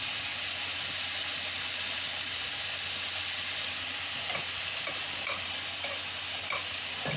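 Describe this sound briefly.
Strips of rump steak sizzling as they are sealed in a frying pan on a gas hob.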